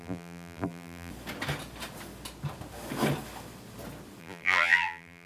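A desk phone handset set down, with two sharp knocks, then the rustle and shuffle of someone getting up from an office chair and walking off. Near the end comes a short, high, wavering squeal that falls away at its end.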